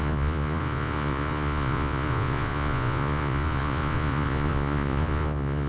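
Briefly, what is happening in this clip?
Exhaust of a Mk6 VW Golf R's turbocharged four-cylinder running an APR Stage 2+ tune, heard right at the tailpipes while driving.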